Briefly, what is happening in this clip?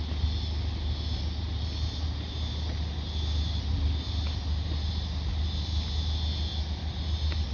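Outdoor bush ambience.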